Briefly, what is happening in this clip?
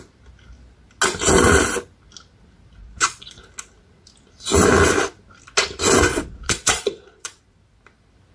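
Fried instant noodles slurped off a fork and chewed.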